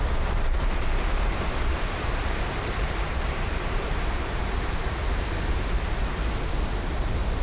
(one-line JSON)
{"title": "Larix wind. Pušyno g., Utena, Lithuania - Larix wind", "date": "2018-09-27 16:38:00", "latitude": "55.52", "longitude": "25.63", "altitude": "136", "timezone": "Europe/Vilnius"}